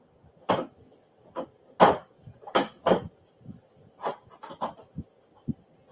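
Irregular knocks and clicks of bassinet frame parts and panels being handled and pushed into place, about a dozen short sharp sounds starting about half a second in, the loudest about two seconds in.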